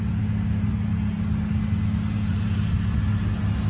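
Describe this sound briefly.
Combine harvester running steadily as it harvests corn: a continuous low engine drone.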